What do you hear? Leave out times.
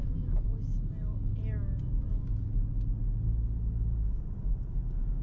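Dodge Charger Scat Pack's 392 (6.4-litre) HEMI V8 running at low speed in traffic, heard from inside the cabin as a steady low drone.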